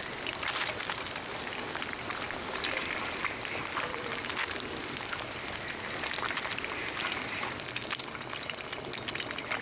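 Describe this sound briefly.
Egg frying in oil on a hot griddle pan.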